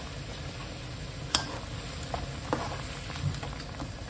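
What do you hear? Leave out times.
Food sizzling in a frying pan with a steady hiss, and a utensil clicking and tapping against the pan now and then.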